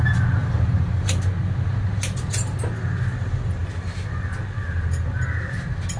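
Hairdressing scissors snipping through long hair: a few short sharp clicks, some in quick clusters, over a steady low hum.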